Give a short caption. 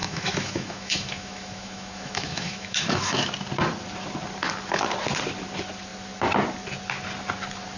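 Plastic shrink-wrap crinkling and tearing as it is stripped off sealed trading card boxes, with irregular crackles, rustles and small clicks as the cardboard boxes and hard plastic card cases are handled.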